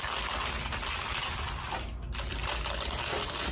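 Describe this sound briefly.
Paper wrapper of a sterile glove pack being unfolded and handled while the gloves are taken out and put on: continuous crinkling and rustling.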